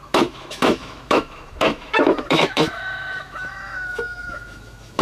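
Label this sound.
bamboo splitting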